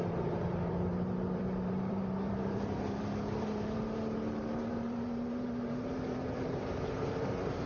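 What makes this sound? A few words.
car engine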